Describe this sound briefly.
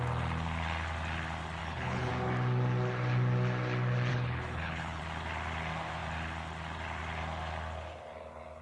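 Single-engine piston propeller airplane taking off.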